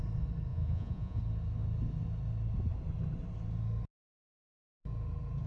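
Boat's outboard motor running steadily at trolling speed, a low drone mixed with wind and water noise. It cuts out completely for about a second a little past the middle, then resumes.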